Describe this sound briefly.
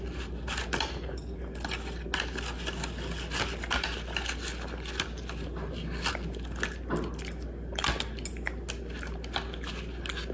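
Chopsticks tapping and scraping against a plastic candy tray: scattered light clicks and small rustles at irregular intervals, over a faint steady low hum.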